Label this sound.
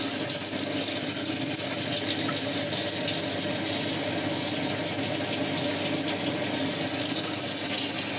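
boiler fan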